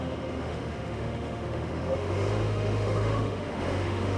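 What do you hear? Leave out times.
Diesel engines of a JCB 3DX backhoe loader and a Tata tipper truck driving up at low speed, a low drone that swells and eases in steps.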